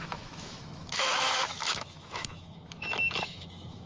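A battery-powered automatic rebar tying tool firing once: a loud whirr of about half a second as its motor feeds and twists tie wire around crossed rebar, followed by a few sharp clicks. A shorter whirr with a thin whine comes near the end.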